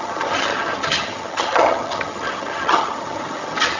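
A 6-inch steel drywall knife clicking and scraping against a metal mud pan of joint compound during skip-trowel texturing: sharp ticks about once a second, the loudest a little under two seconds in, with soft scraping between.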